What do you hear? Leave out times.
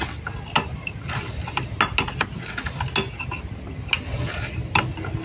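A metal wrench clicking and scraping on a nut on a rusted threaded rod, in many sharp, irregular clicks, as a stiff, seized nut is worked loose.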